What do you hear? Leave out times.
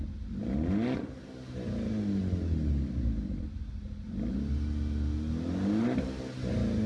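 Volkswagen Golf VI GTI's turbocharged 2.0-litre four-cylinder through an HMS flap sports exhaust, revved while standing.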